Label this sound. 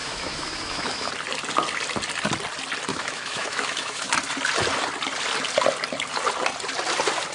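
pouring water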